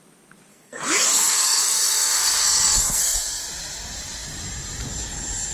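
Electric motor and propeller of a FunJet model jet spooling up about half a second in with a rising whine, then running loud and steady with a high-pitched whine over a strong rush of air. It drops in level about three seconds in as the model flies off and climbs away.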